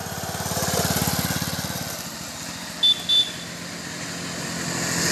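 Motorcycle engine running as the bike rides past close by, loudest about a second in, then fading as it rides away. Two short high-pitched beeps sound about three seconds in.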